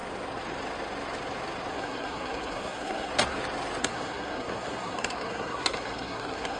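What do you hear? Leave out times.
Vehicle engine idling steadily.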